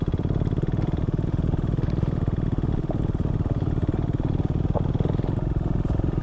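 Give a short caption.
KTM 390 Duke's single-cylinder engine running steadily on the move, a dense, even pulsing.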